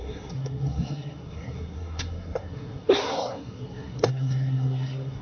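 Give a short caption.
Feet and hands landing on concrete during a burpee.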